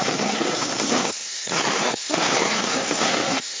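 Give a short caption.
Handheld angle grinder with a cut-off disc cutting through steel plate.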